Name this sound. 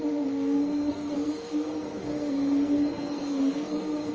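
vacuum cleaner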